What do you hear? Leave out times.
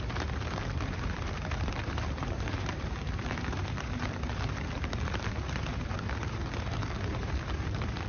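Heavy rain falling steadily: an even hiss dotted with many small ticks of single drops.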